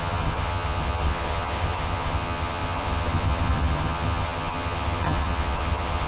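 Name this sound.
hum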